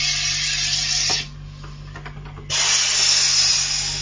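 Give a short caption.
SodaStream home carbonator forcing CO2 gas into a bottle of water to make sparkling water.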